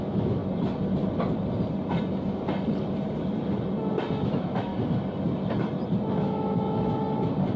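Passenger train coach rolling slowly over the station tracks, its steel wheels clicking irregularly over rail joints and points under a steady rumble. A horn, most likely the hauling ALCO diesel locomotive's, sounds briefly past the middle and again near the end.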